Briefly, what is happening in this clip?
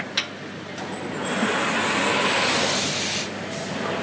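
Glass-processing machinery running, with two long hissing bursts.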